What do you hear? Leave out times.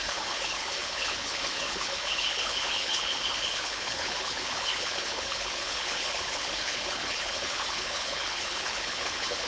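Steady rush of a stream.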